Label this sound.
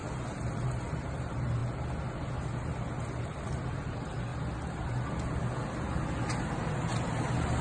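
car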